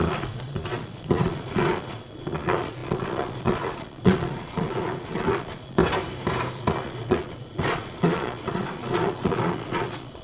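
Hands pressing and stretching a ring of soft wholemeal sourdough to widen its central hole: faint, irregular soft pats and dabs of fingers on the dough and countertop, several a second.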